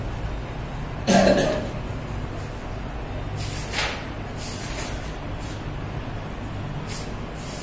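A single short throat sound, like a cough or snort, about a second in, over a steady low hum. A few faint sniffs or breaths follow.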